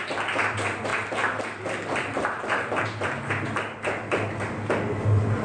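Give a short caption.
A small audience applauding.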